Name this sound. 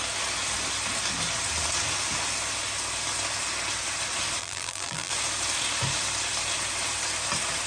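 frying bacon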